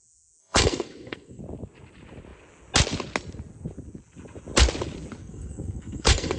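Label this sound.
rifle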